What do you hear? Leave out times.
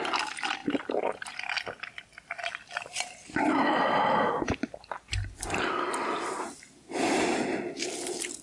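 Close-miked eating sounds: wet chewing and slurping of noodles and pasta, with many sharp mouth clicks, and sips of a cold drink through a straw from a glass jar.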